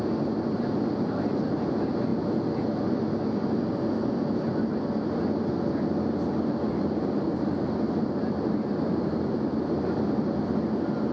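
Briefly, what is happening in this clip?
Steady cabin noise inside an Embraer ERJ-145XR regional jet on approach: a constant rush of airflow mixed with the drone of its rear-mounted Rolls-Royce AE 3007 turbofans, heard through the cabin. The level stays even throughout.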